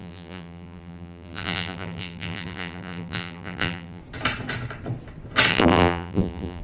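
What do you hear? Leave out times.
Wooden parts of an embroidery frame knocking together as they are fitted, with a few sharp knocks.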